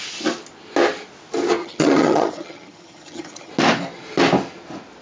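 Camera lenses fitted with rubber lens hoods and caps being set down one after another on a wooden table: a series of knocks and clunks, four of them sharper than the rest.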